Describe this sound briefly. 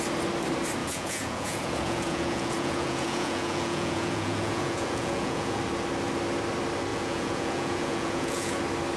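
Steady running noise heard inside a city transit bus, from its engine and ventilation, with a constant mid-pitched hum over a hiss.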